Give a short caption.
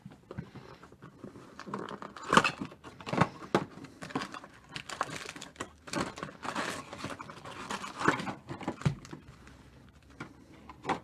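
Plastic shrink wrap being torn and crinkled off a sealed trading-card hobby box, with cardboard and foil packs being handled as the box is opened.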